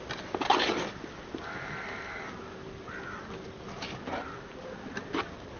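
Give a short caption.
Shredded raw jackfruit being tossed and mixed by hand in a large metal pot: rustling with sharp knocks against the pot.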